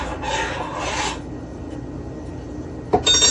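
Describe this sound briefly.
Cooking clatter at a stove: a saucepan, utensils and cupboard doors knocking and clinking, over a steady low hum.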